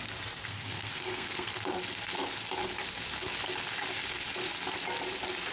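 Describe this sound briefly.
Sliced onions sizzling in hot oil in a metal kadai, stirred with a spatula that scrapes and clicks against the pan now and then.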